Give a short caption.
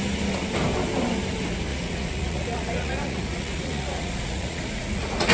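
Engine idling steadily under the handling of a heavy shrink-wrapped textile machine.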